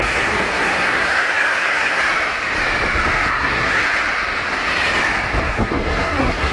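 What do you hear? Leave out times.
Container freight train passing close by.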